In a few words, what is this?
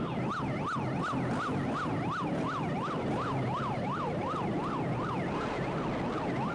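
siren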